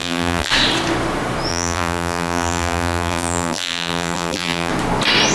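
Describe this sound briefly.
Sticky white slime being stretched and kneaded by hand while it is still being activated with borax, giving wet smacking pops and clicks as it pulls apart.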